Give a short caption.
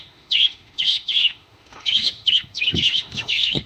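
Budgerigar chicks cheeping in the nest while the hen feeds them.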